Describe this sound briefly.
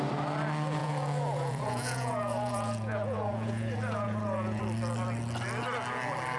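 Several folkrace cars racing on a dirt track, their engines revving hard, the pitch repeatedly rising and dropping over a steady lower drone.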